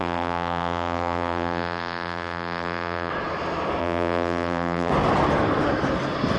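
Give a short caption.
Eurofighter Typhoon's twin Eurojet EJ200 turbofan engines running at taxi power as the fighter taxis on the ground.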